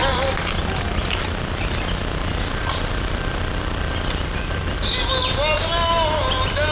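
Steady high-pitched drone of a chorus of forest insects, with a single sharp click just under half a second in.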